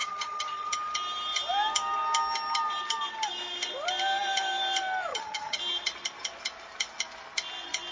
Burnaby Street, Vancouver, BC, Canada - West End Gratitude Soundscape recorded by SoundSeeds
This is the neighbours from the West End showing gratitude at 7 p.m. for the health workers and people in the front lines around the world. Recorded from the 6th floor of my balcony.
Metro Vancouver Regional District, British Columbia, Canada, 30 March 2020